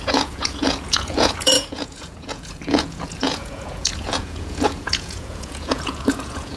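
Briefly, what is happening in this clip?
People eating and chewing food, with many short sharp clicking mouth sounds.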